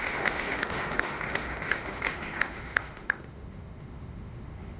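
Audience applause with a few sharp, loud claps close by, dying away a little over three seconds in and leaving quiet room noise.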